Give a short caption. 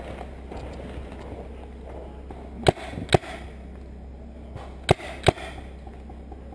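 Magazine-fed paintball marker firing close by.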